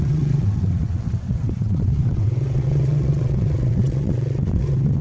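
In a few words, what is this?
engine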